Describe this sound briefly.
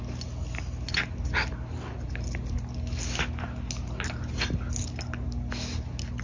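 A Scottish terrier puppy and a West Highland white terrier play-fighting on a bed: scattered soft snaps, mouthing and bedding rustles.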